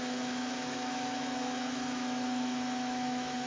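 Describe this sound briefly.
Three-head CNC mortising machine (Zhan Fei SDC-1500) running.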